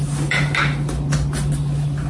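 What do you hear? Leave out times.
Pastry brush tapping lightly against a small glass of apricot glaze as it is dipped and wiped, about five faint clinks spread through, over a steady low hum.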